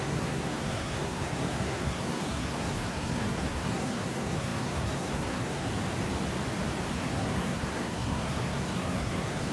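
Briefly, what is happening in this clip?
Water pouring over a dam's spillway crest: a steady, loud rush of falling water.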